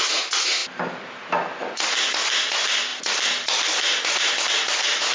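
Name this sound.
air stapler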